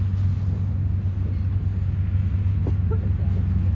Larkhill, Durrington, UK - 026 Archaeologists discussing solsticial alignments
Salisbury, UK, 26 January 2017, 11:42